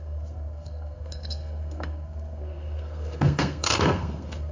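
Metal clinking and clattering as the case puller tool is taken off an Agni motor's casing: a few light ringing clinks, then two loud clattering knocks about three and a half and four seconds in.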